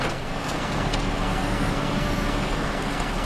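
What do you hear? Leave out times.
John Deere 5055E tractor's diesel engine running under load, its pitch rising and falling repeatedly as the grapple bucket pushes over a hung-up tree, with several sharp wood cracks as the tree breaks and comes down.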